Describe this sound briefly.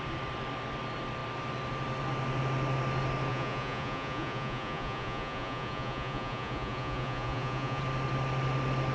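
Creality Ender 3 Pro 3D printer running a print.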